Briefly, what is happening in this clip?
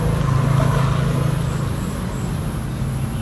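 Outdoor ambience.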